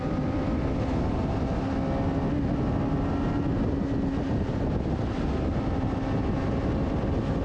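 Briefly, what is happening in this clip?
Motorcycle engine running under way, over heavy rushing wind and road noise.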